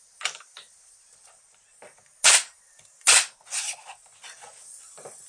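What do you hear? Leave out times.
A series of sharp, irregularly spaced knocks and cracks from woodworking on small wooden parts.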